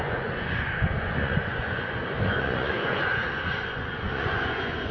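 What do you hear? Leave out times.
Boeing WC-135 Constant Phoenix's four TF33 turbofan engines on landing approach, passing low overhead.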